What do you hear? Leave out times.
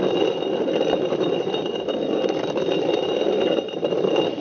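Hand-turned stone quern grinding dried corn kernels: a steady, continuous grinding rumble of the upper millstone turning on the lower one as the kernels are crushed into meal.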